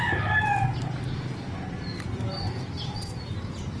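A rooster crowing once, the crow tailing off and falling in pitch about a second in, over a steady low street hum. A few short, high chirps follow later.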